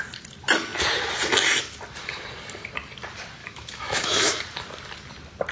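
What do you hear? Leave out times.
Close-up eating sounds of biting into and sucking the sauce-coated skin of a braised pork knuckle.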